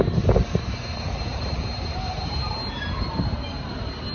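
JR East E233 series 0 electric train starting to pull out from the platform. A few loud knocks come at the start, then steady running noise with a faint traction-motor whine rising in pitch as it begins to move.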